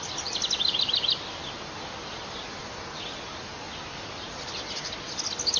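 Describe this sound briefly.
Rufous-bellied thrush (sabiá-laranjeira) singing a quick run of short slurred notes.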